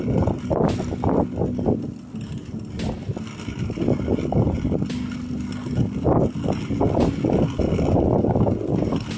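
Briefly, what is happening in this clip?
Wind buffeting the microphone over a continuous rough rumble of travel along a gravel road, with irregular short bumps and a faint steady hum underneath.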